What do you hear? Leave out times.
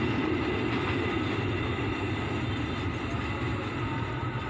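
Container freight train's loaded flat wagons rolling away over the rails: a steady rumble and rattle with a faint steady high whine above it, slowly fading as the train recedes.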